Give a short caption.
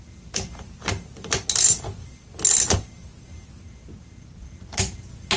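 Hand tools clicking and clinking irregularly as the throttle body's small T10 Torx screws are run down into the aluminium intake manifold: a ratchet clicking in short bursts.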